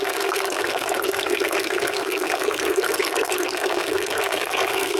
Soundscapes > Nature
Recorded with Zoom H5 in a forest in switzerland